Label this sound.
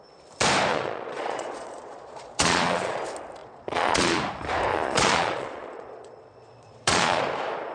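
rifle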